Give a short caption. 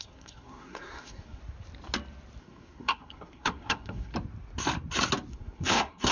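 Hand tools working out the 15 mm trailing-arm pivot bolts: sharp metallic clicks and clinks.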